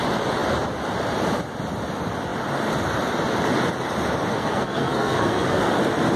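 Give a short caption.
Sea surf washing over a rocky shore, a steady rush with wind on the microphone.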